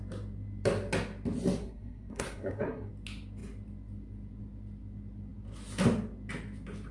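A few soft knocks and clatters in two short clusters, over a steady low electrical hum.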